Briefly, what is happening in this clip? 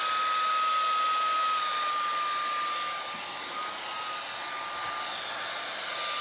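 Hair dryer switched on, its whine rising as the motor spins up.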